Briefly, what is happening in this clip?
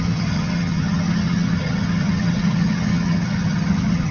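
Truck engine idling steadily: an even, unchanging low drone.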